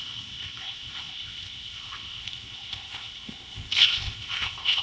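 Balls of food deep-frying in hot oil in a metal wok, a steady sizzle. A metal ladle scrapes and knocks against the pan about four seconds in and again a second later.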